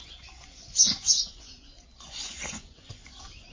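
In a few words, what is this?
hand mixing food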